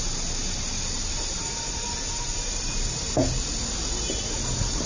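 Steady outdoor background hiss, high-pitched, over a low rumble, with one sharp knock about three and a half seconds in.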